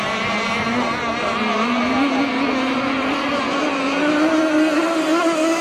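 Radio-controlled racing catamarans running at full speed, their small motors giving a high buzzing note that rises in pitch about a second in and then holds steady.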